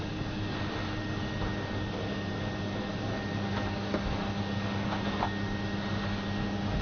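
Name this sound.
vacuum cleaner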